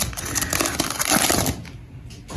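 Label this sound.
booster pack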